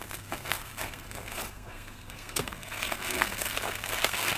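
Plastic mailer parcel being handled, its wrapping crinkling with scattered small rustles and clicks that grow denser and louder about three seconds in. A steady low hum runs underneath.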